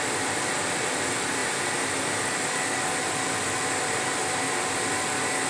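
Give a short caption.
Laser engraving machine running while it engraves a wooden sheet: a steady, airy whirring noise with a few faint steady tones running through it.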